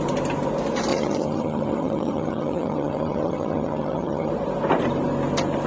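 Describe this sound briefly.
JCB 4DX backhoe loader's diesel engine running steadily under load as the boom swings and dumps its bucket.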